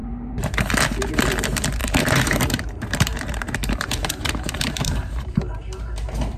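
Plastic food wrapper crinkling loudly and rapidly as a packaged cream bun is pulled out of it, starting about half a second in. Near the end it gives way to quieter clicks and rustles as the clear plastic tray is handled.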